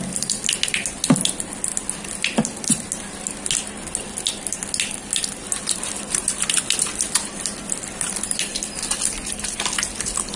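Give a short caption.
Thin stream of tap water splashing into a ceramic washbasin as hands are rinsed and rubbed under it, with a steady patter of small splashes and drips.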